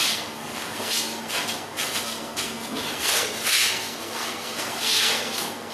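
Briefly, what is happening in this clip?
Cloth rustling and handling: a string of soft, irregular swishes as a towel and cushion are moved about, over a faint steady hum.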